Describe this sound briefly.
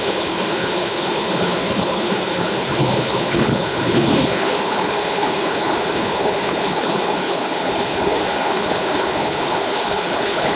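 GWR 'Small Prairie' 2-6-2 tank locomotive 5521 standing in steam, giving a steady loud hiss of escaping steam.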